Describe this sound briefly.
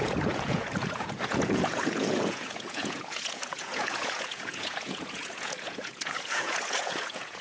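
Paddles splashing and water lapping around an inflatable kayak on choppy open water, with wind on the microphone; the splashes come in uneven bunches.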